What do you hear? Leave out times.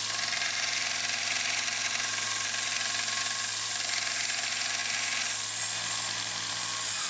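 Small bench belt sander running, with a steady motor hum under a loud grinding hiss as a steel hand scraper is held against the abrasive belt to sharpen its edge.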